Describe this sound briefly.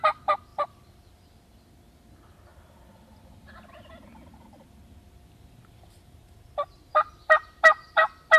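Turkey call worked by a hunter, sounding runs of hen yelps.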